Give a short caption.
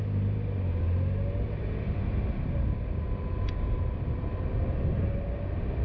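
Steady road and engine rumble of a car being driven, with a low hum that shifts in pitch now and then.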